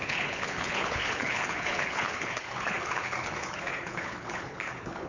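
Audience applauding with dense clapping that starts abruptly and slowly dies down near the end.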